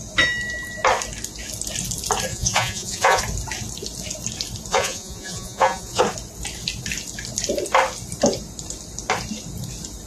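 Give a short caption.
Almonds and cashews frying in ghee in a pan.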